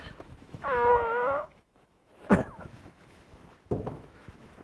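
A person's short, high-pitched moan or whine with a wavering pitch, lasting under a second, followed by a sharp click and, a little later, a soft thud.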